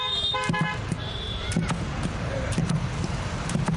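A vehicle horn honks twice in the first second, a long blast and then a short one. Behind it run repeated thuds and clacks from a wooden paddle beating thick harees (pounded wheat and meat) in a large steel pot.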